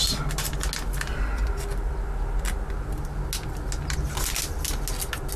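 Irregular clicks and crackles of a metallic static-shielding bag being handled and pulled open, the loudest cluster a little past the middle, over a low steady hum.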